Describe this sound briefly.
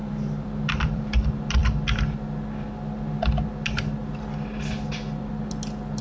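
Typing on a computer keyboard.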